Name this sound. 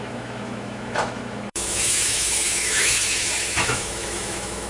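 frying pan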